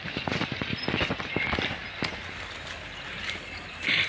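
A quick, irregular run of sharp clicks and knocks, about a dozen in the first two seconds, thinning out into a low steady background.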